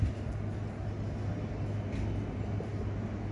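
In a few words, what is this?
tram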